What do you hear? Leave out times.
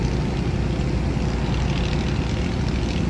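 Steady low rumble of vehicle engines and road traffic, with no horn sounding.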